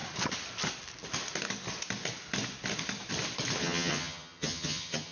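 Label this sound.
paintball gun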